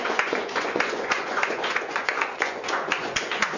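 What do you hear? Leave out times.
Audience applauding.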